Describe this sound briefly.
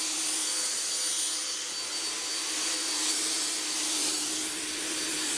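Cold-fog (ULV) generator's blower motor running steadily, a loud whooshing hiss as it sprays insecticide mist.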